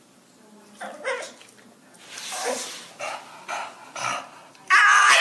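English bulldog "talking" back in a string of short vocal noises, the loudest about four and a half seconds in.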